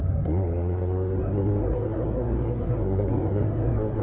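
Royal Enfield Continental GT 650's parallel-twin engine accelerating hard, the revs climbing steadily, with a brief dip at each upshift: once just after the start and once about three seconds in.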